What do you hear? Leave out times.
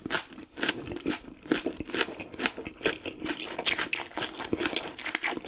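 Close-up chewing of raw gizzard shad eaten bones and all, with a dense run of crisp crunching and crackling as the small bones break.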